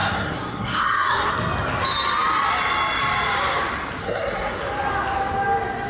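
A volleyball struck hard once, then players and spectators shouting and cheering, echoing in a large gym.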